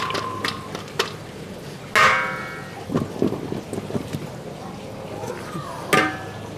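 Metal kitchenware being handled: a sharp, ringing clang of metal striking a metal pot about one and a half seconds in, and a second, smaller ringing clank near the end, with light taps and clicks between.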